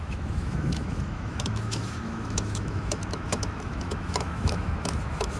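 Steady low rumble of a car engine or traffic, with scattered sharp clicks and rustling from about one and a half seconds in as someone climbs into a car.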